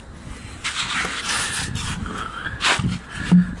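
Cardboard box and plastic wrapping rustling and scraping as the packaging is handled, with a sharp knock near the end.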